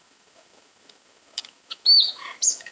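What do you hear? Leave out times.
Small birds chirping in short, high calls.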